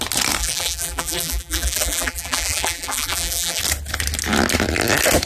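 Clear plastic shrink-wrap on a trading-card deck box crinkling in quick, irregular crackles as fingers pick and pull at it, trying to get it open.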